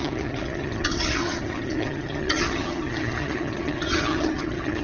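Duck curry frying in a metal pot while a metal spatula stirs it, scraping the pot five times, about every second and a half. The meat is at the dry-frying (kosha) stage, its spice paste almost dried out.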